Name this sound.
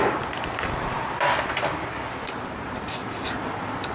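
lobster shell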